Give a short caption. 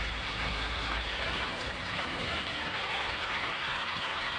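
Hot oil sizzling hard in a deep fryer as battered pieces fry.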